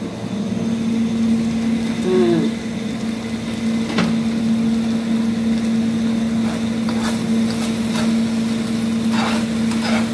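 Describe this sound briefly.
Instant noodles sizzling as they fry in a pan over a steady low hum, with a couple of spatula knocks against the pan.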